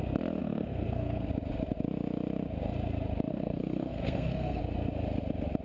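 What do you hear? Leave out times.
Yamaha YZ250F four-stroke single-cylinder motocross engine revving up and down as the bike is ridden round a dirt track, its pitch rising and falling again and again.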